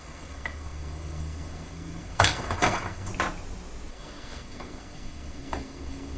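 A metal perforated skimmer clinking against a wok: a quick cluster of sharp clinks about two and a half seconds in, then a few lighter taps, over a steady low hum.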